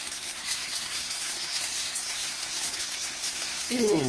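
Spaghetti in olive oil sizzling in a frying pan over very low heat: a soft, steady hiss with faint crackles. Near the end a man gives a short 'mmm' that falls in pitch as he tastes the pasta.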